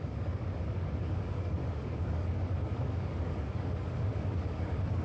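Two coloured pencils shading rapidly on a drawing pad: a steady, dense scratching noise with a strong low rumble.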